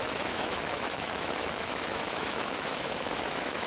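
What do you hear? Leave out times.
Heavy rain falling steadily on the tent, heard from inside, a dense even patter of drops with no letup.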